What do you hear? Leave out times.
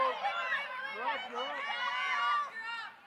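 Players, coaches and spectators calling out and shouting at a fastpitch softball game.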